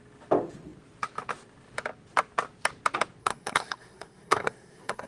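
A run of light, irregular clicks and taps, about twenty over four seconds: a small hard cookie landing and clattering on a wooden countertop.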